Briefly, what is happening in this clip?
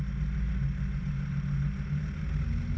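Vehicle engine running under way, heard through a camera mounted on the vehicle, with a strong low rumble.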